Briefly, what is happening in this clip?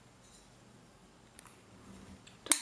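Cast metal parts of an electric fan motor being handled: the housing and end cover clinking and knocking against each other and the bench, in scattered sharp clicks.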